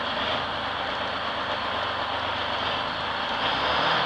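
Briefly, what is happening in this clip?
GMC New Look transit bus's diesel engine running steadily as the bus rolls slowly.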